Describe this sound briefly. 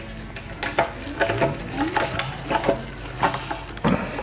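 Thin sheet metal, rolled into a cylinder in a manual slip roll, being handled and shifted: irregular metallic scrapes and rattles.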